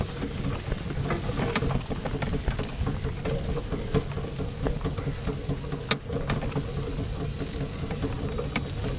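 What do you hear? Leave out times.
Cycle rickshaw rolling along a rough dirt track: a steady rattle of the frame and tyres on the ground, with scattered clicks and knocks as it jolts.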